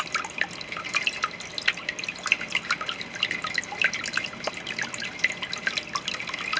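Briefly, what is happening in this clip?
Water dripping and trickling onto the surface of a small patio bowl pond: a steady, dense patter of small drops that keeps the surface moving.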